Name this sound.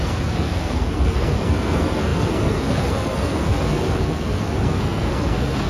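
churning water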